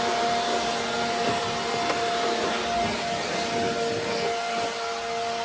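WORX electric leaf blower running steadily, a rush of air with a fixed motor whine in it, blowing dust out of a zero-turn mower's battery rack.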